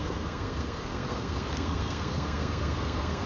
Dubove Park, Spearwood, Western Australia - Popular Dog Park - Birds, Dog and Anthropophony.
Apologies about the rather crude mastering on this - still learning how to remove wind gust noises smoothly.
Had to cut the recording short as my friend, who lives adjacent the park, brought his dogs down for a chat.
This park is very popular at 5pm with the local dog owners - original-to-the-area Italians, Croatians and Anglo Australians make an excellent, ragtag group of dog owners.
Recorded with h2n - surround mode. Zoom windjammer.